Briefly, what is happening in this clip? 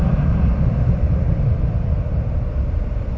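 Jet engines of a Boeing 787 with Rolls-Royce Trent 1000 engines taxiing past, a steady rush with a thin whine.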